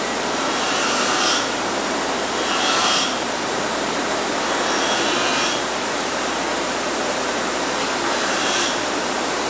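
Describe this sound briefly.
Bench grinder running steadily while a knife blade is worked against its wheel.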